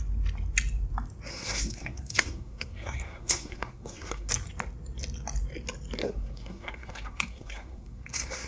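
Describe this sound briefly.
Close-miked eating of creamy cheese-and-mushroom spaghetti with chicken: steady chewing with many small, irregular wet mouth clicks. A wooden fork works the noodles in a glass dish.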